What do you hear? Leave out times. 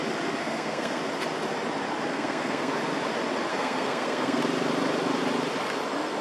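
Steady rushing background noise with no distinct events, like distant traffic.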